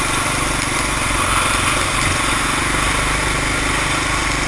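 Motorcycle engine running steadily at low road speed, with road and wind noise.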